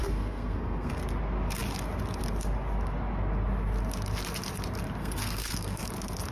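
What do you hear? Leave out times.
Cellophane wrapping crinkling and cardboard presentation boxes rustling and scraping as they are handled with cotton gloves, in short irregular bursts.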